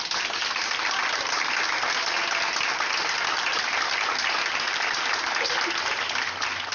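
Audience applauding steadily with dense hand clapping that tapers off near the end.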